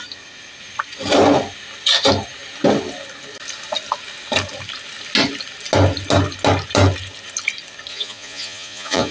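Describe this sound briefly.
A metal spatula stirring diced bottle gourd in hot oil in a metal pot, with irregular scrapes and knocks against the pot and some frying sizzle.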